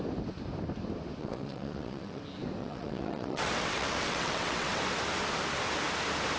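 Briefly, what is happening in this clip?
Wind buffeting the microphone aboard a cruise boat, over the low steady rumble of the boat's engine.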